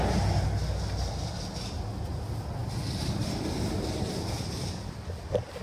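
Steady low outdoor rumble with a faint hiss that slowly fades, and a short click near the end.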